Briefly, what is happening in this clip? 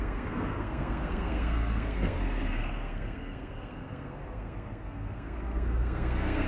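Street traffic: cars and city buses running close by, with a heavy low engine rumble under a steady roadway hiss.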